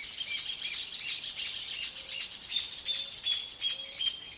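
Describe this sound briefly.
Wild countryside birds singing and calling.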